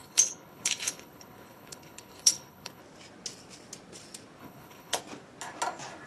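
Scattered light metallic clicks and taps: a steel rod and its spindle-stop plug being handled, then pushed into the lathe spindle bore near the end.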